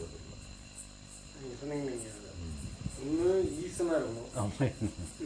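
Crickets chirping in a steady, even rhythm of faint high chirps.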